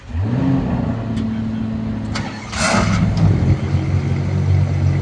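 Ferrari Purosangue's V12 starting: a quick rising flare as it catches, then a steady fast idle. A short hiss comes about three seconds in, after which the idle is louder and deeper.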